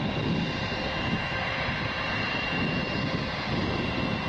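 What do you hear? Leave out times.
Airbus A319's twin jet engines running at taxi power while the airliner rolls slowly along the runway and turns. The sound is a steady low rumble with a few held high whining tones from the engine fans.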